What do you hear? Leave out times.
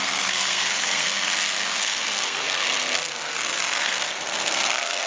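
Several demolition derby cars running at once, their engines revving up and down over a steady loud roar.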